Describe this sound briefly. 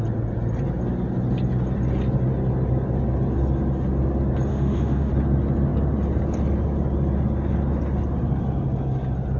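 Engine and road noise heard inside the cabin of a Nissan Navara Calibre-X pickup on the move.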